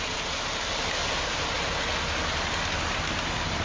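Wet ready-mix concrete sliding down a metal delivery chute, a steady rushing hiss over the low, steady running of the mixer truck.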